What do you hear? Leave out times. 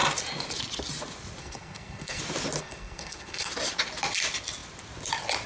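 Cardstock being folded and creased by hand: faint rustling with scattered sharp little clicks and taps of the card.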